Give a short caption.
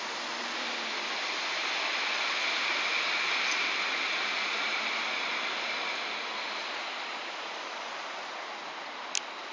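A CAT Urbos 3 tram rolling slowly along the depot track.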